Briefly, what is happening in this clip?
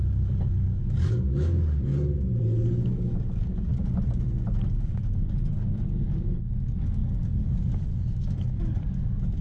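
Honda CRX with an H22 2.2-litre VTEC four-cylinder, naturally aspirated, accelerating flat out down a drag strip. Its engine note climbs and falls back at each upshift.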